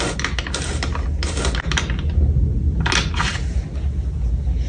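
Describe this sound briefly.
A quick run of light clicks and taps.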